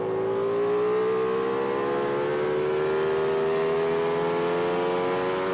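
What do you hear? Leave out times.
Ducati 1299 Panigale S's Superquadro V-twin heard from an onboard camera under hard acceleration on track, revs climbing steadily through a gear.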